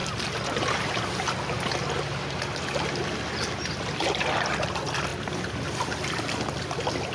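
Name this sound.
waves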